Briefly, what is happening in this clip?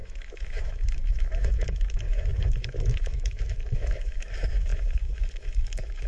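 Underwater sound picked up by a submerged camera: a steady low rumble and hiss of moving water.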